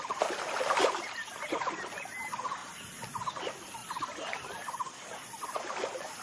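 A sambar stag wading through shallow water, its legs splashing, most strongly about half a second in. Short chirping calls repeat throughout.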